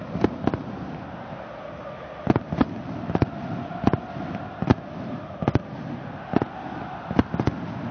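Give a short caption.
Fireworks going off over a football stadium.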